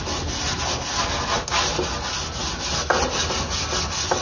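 A scrubber scrubbing the greasy metal interior of a gas grill's firebox in rapid, even back-and-forth strokes, working off grease loosened by degreaser.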